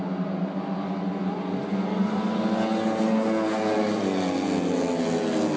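Speedway bikes' 500cc single-cylinder methanol engines racing past, several engines at different, shifting pitches. They grow louder about two seconds in as the bikes come down the straight.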